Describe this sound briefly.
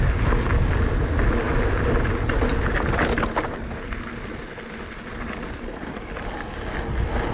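Wind rushing over the microphone and knobby tyres rolling fast over a dirt trail on a 2019 Giant Trance E+ 2 electric mountain bike descending, with the bike clattering over bumps.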